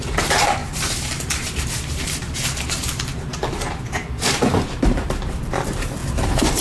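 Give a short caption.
Sealed trading-card boxes and their foil packs being unwrapped and handled: plastic shrink-wrap crinkling and tearing, with cardboard boxes and packs tapped and shuffled, heard as irregular sharp crackles and taps.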